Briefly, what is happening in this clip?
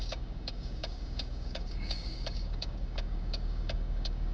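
Car engine idling while stopped, heard from inside the cabin as a steady low hum.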